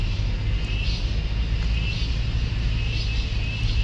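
Steady low rumble with a high, shrill insect-like chirring that swells and fades about once a second.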